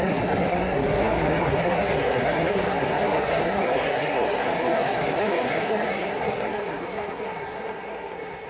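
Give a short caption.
Ol49 steam locomotive hauling a train of passenger carriages through a station without stopping: the noise builds as it approaches and is loudest.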